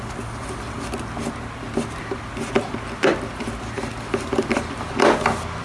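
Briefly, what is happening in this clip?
Screwdriver turning a screw into the plastic cover plate of a Husqvarna 236e chainsaw's clutch cover and chain brake assembly: scattered light clicks and taps of the tool and plastic parts.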